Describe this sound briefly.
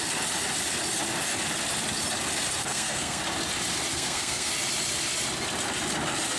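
Agri World FM-2000.12 mobile hammer crusher running steadily under load, breaking stone, with crushed gravel pouring off its discharge conveyor onto the pile: a loud, unbroken, dense grinding noise.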